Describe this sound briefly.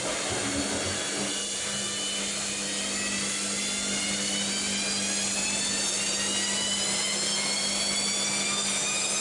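Logik front-loading washing machine starting its final spin.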